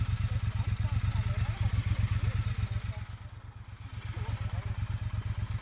the sound of riding on a bonneville speedmaster motorcycle, such wind